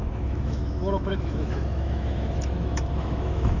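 Small boat's outboard motor running steadily, a low even drone.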